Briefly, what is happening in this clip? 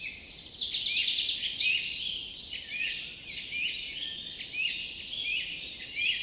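A dense chorus of many songbirds, with overlapping chirps, whistles and rapid trills.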